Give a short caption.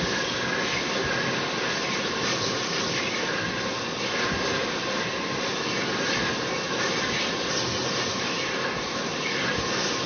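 AIKE hands-in blade hand dryer running at full power, a steady rush of air with a high whine, while hands are held in its slot.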